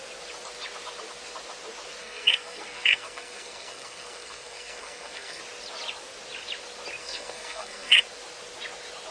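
Wild birds chirping and calling in short falling notes, with three louder, sharper calls about two and a half, three and eight seconds in, over a faint steady hum.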